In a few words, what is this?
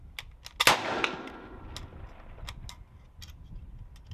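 rifle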